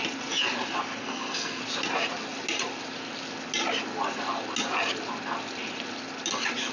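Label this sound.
frying food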